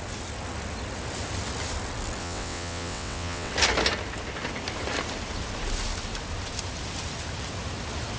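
Bicycle being ridden along a road, tyres rolling over a steady outdoor hiss, with a brief louder rush of noise about halfway through.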